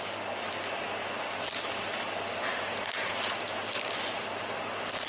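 Paper rustling and a few light clicks and taps as a receipt book is handled on a wooden counter, over steady background noise.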